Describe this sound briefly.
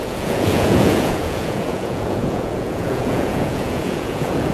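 Sea surf.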